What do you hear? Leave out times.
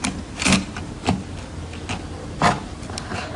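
Irregular small clicks and taps of fingers and tools on the plastic and metal parts of an early iPhone being reassembled by hand, as the logic board and screen assembly are pressed into place.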